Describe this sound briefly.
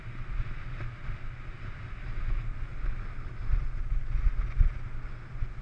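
Mountain bike ridden fast along a dirt singletrack, heard from a camera mounted on the bike: a steady rumble of wind buffeting the microphone, with frequent sharp clicks and rattles as the bike jolts over bumps and the tyres roll on dirt.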